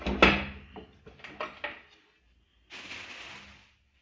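Knocks and clunks of metal drill-press parts being handled and fitted together, the loudest about half a second in, then a short hissing noise around three seconds in.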